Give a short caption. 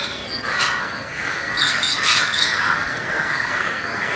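A large flock of rose-ringed parakeets calling, with many shrill screeches overlapping.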